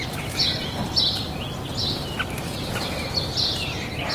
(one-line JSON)
{"title": "Ramat Gan, Israel - Morning birds", "date": "2016-03-19 08:54:00", "latitude": "32.06", "longitude": "34.83", "altitude": "56", "timezone": "Asia/Jerusalem"}